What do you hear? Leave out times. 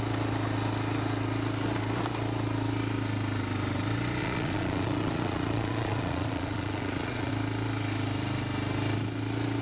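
ATV engine running steadily while riding, its note shifting slightly a couple of times, with a hiss of wind and trail noise over it.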